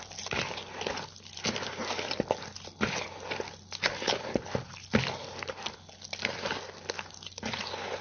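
A spoon stirring thick, sticky flour batter in a bowl: repeated wet squelching strokes, about one a second. The batter is being beaten smooth before it is left to rise.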